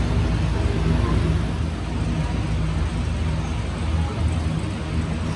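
Ceiling and wall fans in a large mosque hall running: a steady low hum with an even rushing noise.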